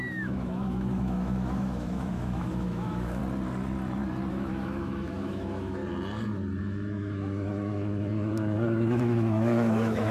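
Off-road race buggy engines running as the cars race past on the dirt track. The engines get louder and climb a little in pitch about eight and a half seconds in. A short whistle sounds right at the start.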